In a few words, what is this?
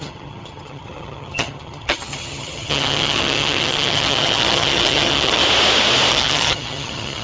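hiss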